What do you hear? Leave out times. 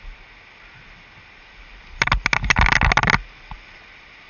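Steady rush of a river.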